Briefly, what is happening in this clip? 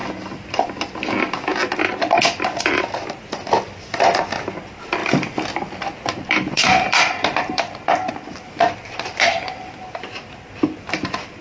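Plastic rear motor housing of a stand fan being handled and fitted back over the motor: irregular clicks and knocks of plastic on plastic.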